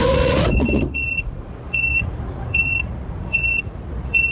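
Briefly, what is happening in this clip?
FPV quadcopter's motors whining, the pitch wavering as the throttle changes.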